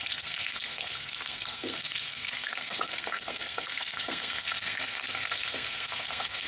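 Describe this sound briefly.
Potato wedges sizzling steadily in hot mustard oil in a metal kadai, with a metal spatula scraping and clicking against the pan now and then as they are stirred.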